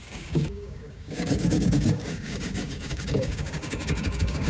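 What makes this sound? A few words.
cloth rubbing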